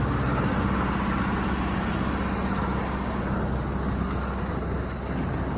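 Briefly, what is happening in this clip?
Renault 656 tractor engine running steadily under load, heard from on board, while it drives a Renault baler through the PTO shaft during baling.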